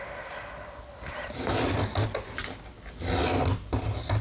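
A tool scraping along paper in two strokes, scoring diagonal fold lines on a strip of paper for a pop-up mechanism.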